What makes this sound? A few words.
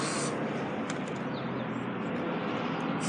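spray paint can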